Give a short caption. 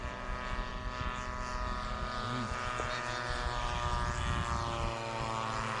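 Radio-controlled model aircraft flying past overhead.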